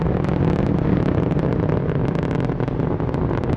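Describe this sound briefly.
Falcon 9 first stage's nine Merlin 1D engines heard from about three miles away during ascent.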